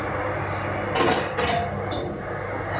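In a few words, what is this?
baking dish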